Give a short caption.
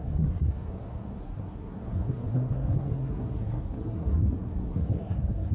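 A car engine running, with wind buffeting the microphone and people talking.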